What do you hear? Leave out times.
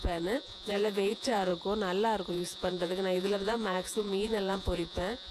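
Crickets chirring in a steady, unbroken high drone.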